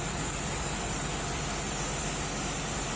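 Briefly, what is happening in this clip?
Heavy diesel engines running steadily at a constant pitch, with a steady hiss over the hum.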